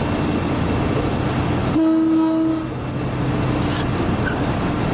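Train horn giving one short blast, under a second long, about two seconds in, over the steady running noise of a slow-moving train.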